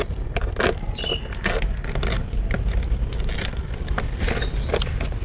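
Fabric grow bag being cut and pulled open by hand: scattered short rustles and snips of the fabric, over a steady low rumble.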